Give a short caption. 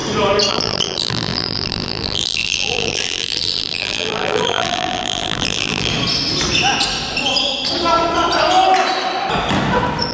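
Indoor basketball game: a basketball bouncing on a hardwood gym floor amid players' indistinct shouts, with echo from a large hall.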